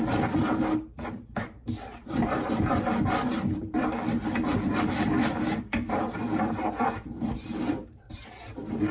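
Spatula scraping and stirring around a nonstick frying pan of thick mushroom cream sauce, working butter in to finish it, in long strokes broken by a few short pauses.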